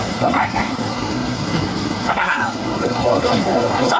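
Several people talking and calling out near a stage microphone, over a steady low drone.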